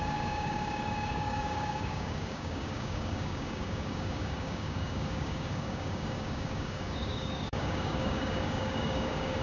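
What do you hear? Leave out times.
Diesel railcars running at a station.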